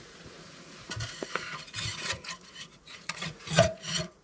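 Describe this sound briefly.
Split cedar kindling being laid into a small steel tent wood stove's firebox. The sticks scrape and knock against one another and the metal at irregular intervals, with a few sharper knocks standing out.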